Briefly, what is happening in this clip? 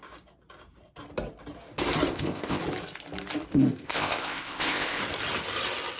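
Plastic bags of LEGO bricks crinkling and being torn open, with loose plastic bricks clattering and clicking onto a tabletop.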